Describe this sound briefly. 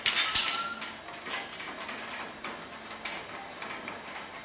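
Ratchet spanner clicking as the bolts of a steel swaging jig are undone.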